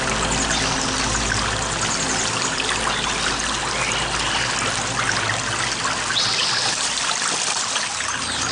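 Steady rushing of running water, like a stream.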